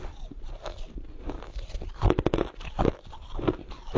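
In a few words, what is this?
ice chewing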